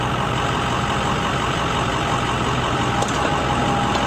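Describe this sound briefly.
IHI 35N-3 mini excavator's Yanmar diesel running steadily under hydraulic work as the machine slews and moves.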